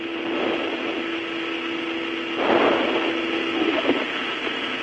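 Steady hiss with a low, even hum from the open air-to-ground radio link from the Soyuz cabin, with no one talking. A louder rush of noise comes about halfway through, and the hum drops out shortly after.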